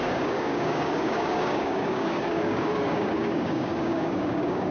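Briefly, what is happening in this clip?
A pack of dirt-track race trucks running at racing speed, their engines a continuous loud drone of several engines together, the pitch rising and falling as they pass.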